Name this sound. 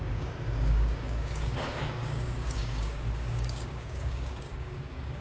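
water pouring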